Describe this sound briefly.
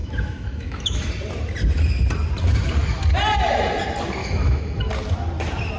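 Badminton rally in a large hall.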